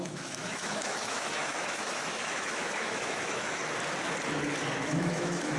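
Audience applauding, steady, fading out near the end.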